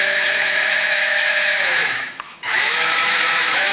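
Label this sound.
gear motor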